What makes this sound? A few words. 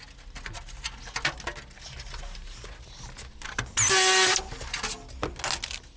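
air drill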